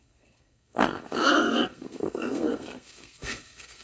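Blue-and-gold macaw giving a raspy play growl while wrestling: one loud growl starts about half a second in, followed by a shorter, fainter one.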